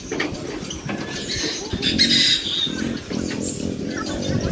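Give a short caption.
Brahminy kite calling.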